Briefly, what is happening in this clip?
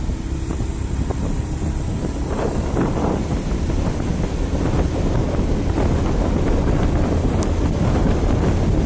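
Motorcycle engine running as the bike picks up speed, growing louder as it goes.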